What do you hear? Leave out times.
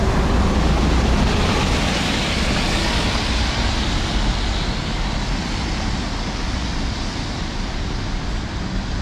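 City street traffic: a vehicle passing.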